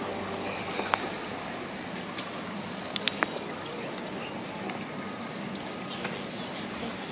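Small floating pond fountain, its jet falling back onto the pond water in a steady rain-like patter, with a few faint ticks about one and three seconds in.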